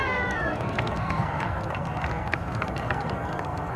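Distant shouting from players and spectators at a youth soccer game, starting with a high, falling shout in the first second and followed by scattered calls. Under the voices runs a steady low rumble, likely wind on the microphone.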